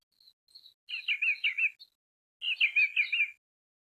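A songbird singing: two short phrases of rapid warbled notes, about a second in and again just before three seconds, with a few short high chirps before the first.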